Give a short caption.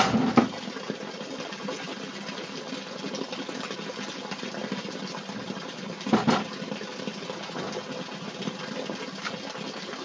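Steady rushing of water with knocks on a bamboo floor.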